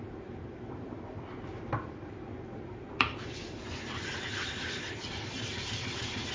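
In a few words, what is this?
whetstone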